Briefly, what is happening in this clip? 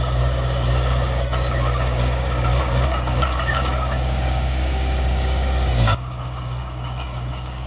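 Komatsu D20P bulldozer's diesel engine running steadily under work.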